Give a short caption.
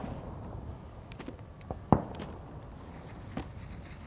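Fireworks going off.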